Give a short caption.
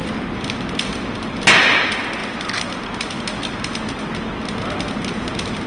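Furnished room fire burning steadily, with scattered crackles and pops.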